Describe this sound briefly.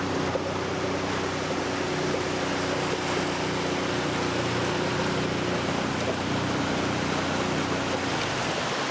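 Outboard motor of a small RIB inflatable boat running under way, over the rush of water and wind.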